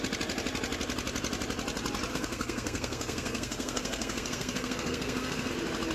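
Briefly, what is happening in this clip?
Eicher 241 tractor's single-cylinder diesel engine running under load, a fast, even thudding beat of firing strokes, as it tries to pull a trailer out of loose sand.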